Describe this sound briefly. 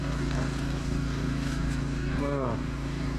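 A steady low engine drone running without change, with faint voices of people talking in the background.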